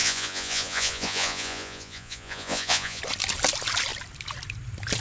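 Water splashing and sloshing in quick, irregular bursts as a hooked wild carp (sazan) thrashes at the surface while being landed.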